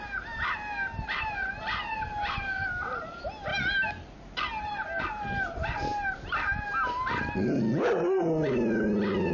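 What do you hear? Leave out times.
Husky puppies howling in high, wavering voices through a laptop speaker.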